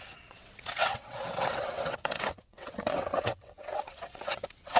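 Hand ice auger's blades cutting into ice and slush, a coarse grinding crunch in uneven strokes with a short break about two and a half seconds in.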